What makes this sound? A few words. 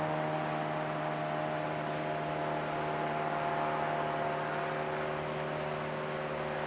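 hum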